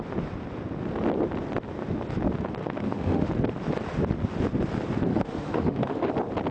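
Wind rushing over the microphone of a camera carried by a downhill skier, mixed with the hiss of skis sliding on snow and many short scrapes.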